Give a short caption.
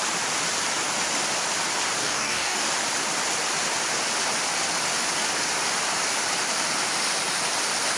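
Waterfall cascading down a rock face onto stones: a steady rush of falling water.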